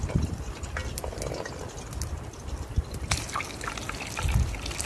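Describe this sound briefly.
Dough balls deep-frying in hot oil in a cast-iron pot over a campfire: a crackling sizzle of bubbling oil.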